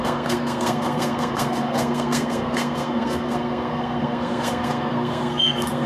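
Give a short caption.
Scattered soft clicks and rustling of hands handling a skincare bottle and rubbing product between the palms close to the microphone, over a steady low hum.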